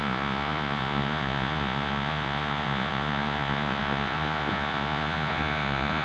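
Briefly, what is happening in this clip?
Ford farm tractors' three-cylinder diesel engines running steadily under load as they pull a heavily loaded trolley through soft ploughed soil.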